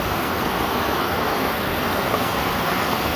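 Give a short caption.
Tall waterfall and its rocky stream rushing, a loud steady even roar of falling water.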